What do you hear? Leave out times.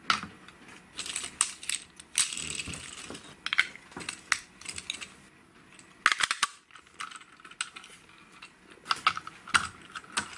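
Large plastic toy bricks and vehicle parts clicking and clattering as they are handled and snapped together, in irregular clusters of quick clicks.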